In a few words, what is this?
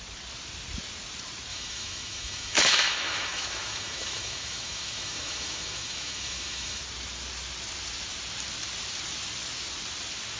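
air rifle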